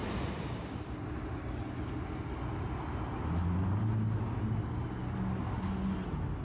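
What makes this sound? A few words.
vehicle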